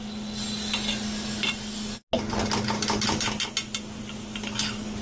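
Gulab jamun dough balls sizzling as they deep-fry in hot oil, over a steady low hum. A steel slotted spoon clinks and scrapes against the metal pan in a quick run of strikes from about two and a half to four seconds in, as the balls are turned and lifted out.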